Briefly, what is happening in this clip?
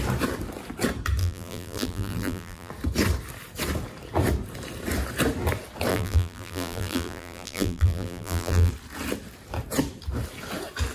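Hands kneading and squeezing a large mass of glossy slime, making dense, irregular crackles and pops.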